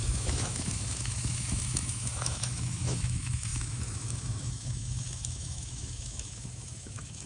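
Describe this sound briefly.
Steak and bacon sizzling quietly on a wire grill rack over a small wood fire, with scattered faint crackles.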